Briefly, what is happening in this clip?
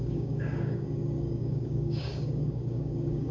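Steady low room hum.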